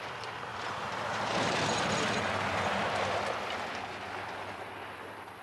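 A vehicle passing by: a rushing noise that swells to its loudest about two seconds in, then slowly fades away.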